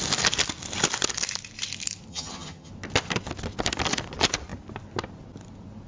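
Paper crinkling and rustling as a small folded paper packet is opened and its paper sticker is handled and pressed onto a notebook page. Dense crinkling at first, then scattered rustles and taps that die away about four and a half seconds in.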